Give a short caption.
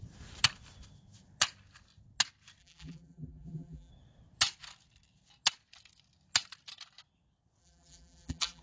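A bat striking a Lego truck again and again, breaking it apart: about seven sharp cracks, unevenly spaced.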